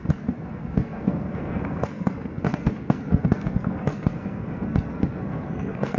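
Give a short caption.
Aerial fireworks display: shells bursting one after another in a dense, unbroken run of bangs and crackles.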